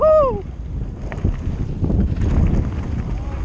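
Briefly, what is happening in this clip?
Heavy wind buffeting on the camera microphone over the rumble of mountain-bike tyres rolling fast on a gravel trail.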